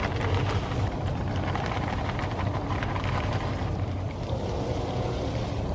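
Steady splash and trickle of running water over a low hum, from the garden's tiered fountain and a hose watering the bed.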